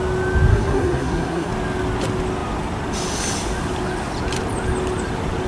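Double-deck bus drawing slowly to a halt: a steady engine hum with a motor whine that glides up and falls away, a short hiss of air about three seconds in, then a repeating chirping beep, about two to three a second.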